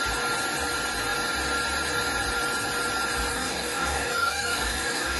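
Stand mixer motor running steadily with a constant whine, its wire whisk beating butter, powdered sugar and whipped cream into buttercream in a stainless steel bowl.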